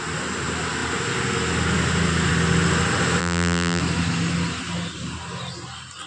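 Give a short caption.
A motor vehicle passing by.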